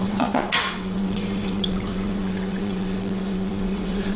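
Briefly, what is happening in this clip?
Chicken broth poured in a steady stream from a pot through a fine-mesh metal strainer into a stockpot.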